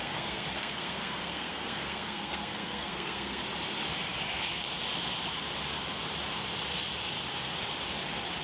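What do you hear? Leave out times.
Go-kart engines running on an indoor track, a continuous drone with the pitch of single engines rising and falling as the karts speed up and slow down.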